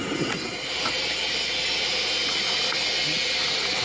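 Outdoor field ambience: a steady high-pitched hiss that gets slightly louder about a second in, with a few faint clicks.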